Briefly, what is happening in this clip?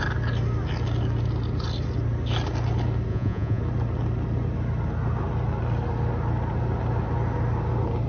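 Steady low hum of a respiratory machine running.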